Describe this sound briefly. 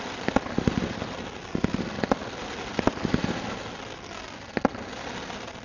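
Brothers Pyrotechnics 'Crazy Crown' 16-shot combination Roman candle firing.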